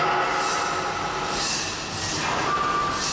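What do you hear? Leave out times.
A small hydraulic airplane kiddie ride running, its centre column turning the arms: a steady mechanical squealing and rumble.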